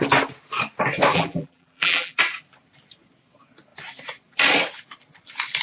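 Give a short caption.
Plastic wrapping being slit, torn and crinkled off a sealed trading-card box, in irregular bursts of crackling with short pauses.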